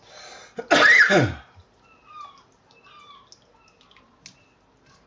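A person gives one loud, sharp cough or throat-clear about a second in, likely from the curry spice fumes catching the throat. After it come faint squeaks and light ticks of a silicone spatula stirring coconut milk into the pan of lentils and squash.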